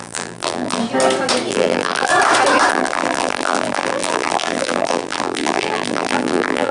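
Small audience applauding: a few scattered claps at first, then many hands clapping together, with voices calling out over the applause in the middle.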